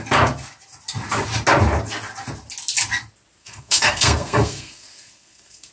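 Firewood and metal stove parts clattering and scraping at the firebox of a brick masonry stove. The knocks and scrapes come in three bouts and stop about four and a half seconds in.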